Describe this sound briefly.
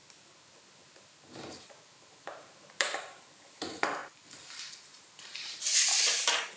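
Small steel parts of a cordless screwdriver's chuck (loose ball bearings, thin washers, spindle and steel sleeve) clicking and clinking irregularly as they are handled and set down on a wooden workbench.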